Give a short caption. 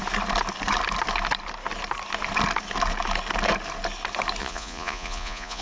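Mountain bike ridden fast over a rough gravel and dirt track, picked up by a handlebar-mounted action camera.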